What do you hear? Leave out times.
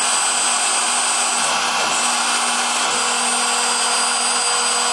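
CNC portal router milling out a part: the spindle's steady high whine and the cutter's noise.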